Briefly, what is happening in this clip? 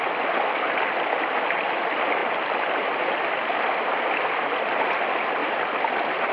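Small stream of water running and splashing over rocks: a steady, even rush.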